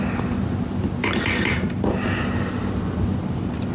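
Soft clicks of flute keys being pressed shut onto their tone holes: three or four close together a little over a second in, one more about a second later, and a faint one near the end.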